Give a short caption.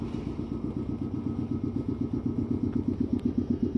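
The air compressor of a red Meitetsu electric train standing at the platform runs with a rapid, even thumping that grows louder.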